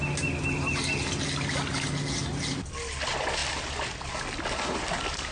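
Lake water lapping and trickling at the shoreline. A steady low hum stops abruptly about two and a half seconds in, leaving the water sounds.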